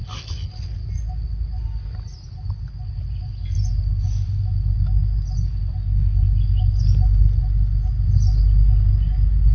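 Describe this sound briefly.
A macaque biting into the skin of a green mango and chewing.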